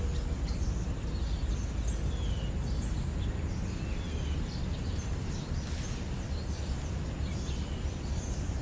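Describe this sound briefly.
Short, high bird chirps scattered through the first two-thirds, over a steady low outdoor rumble.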